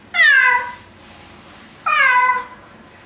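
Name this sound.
cat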